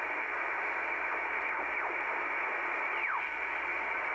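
Icom IC-R8500 communications receiver in upper sideband mode, giving out steady shortwave band hiss as the dial is tuned across the 14 MHz band. A few faint tones sweep downward in pitch as signals are tuned past.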